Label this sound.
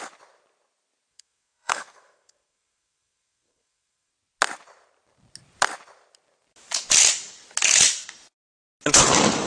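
pistol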